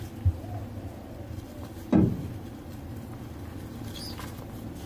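Green-cheeked conure's feet and beak scratching and rustling faintly in a terry towel as it clambers on it, with a soft thump about half a second in and one sharp knock about two seconds in.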